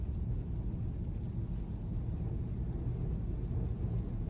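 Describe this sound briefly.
Steady low rumble of tyre and engine noise heard inside a car's cabin at motorway speed.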